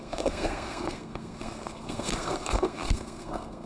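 Close handling noises as a caught crappie is put on a fish stringer while wading: several sharp clicks and knocks, the loudest about three seconds in.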